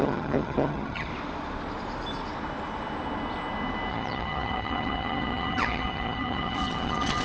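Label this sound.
crossing bell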